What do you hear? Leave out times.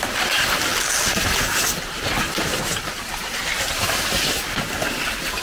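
A small boat being paddled through dense swamp plants: the paddle dips and splashes in the water while stiff leaves brush and scrape past the hull, with scattered small knocks and clicks.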